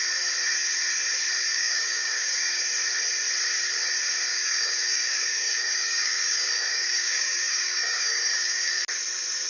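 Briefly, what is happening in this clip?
Foredom bench lathe spinning a wet core drill against a hard stone blank: a steady high-pitched whine and grinding, played at triple speed.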